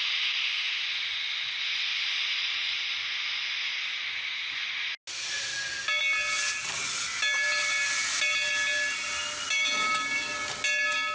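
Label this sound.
steam locomotive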